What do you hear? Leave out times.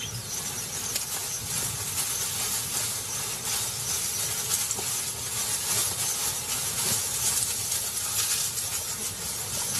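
Steady hissing outdoor ambience of a grassland, with no distinct events.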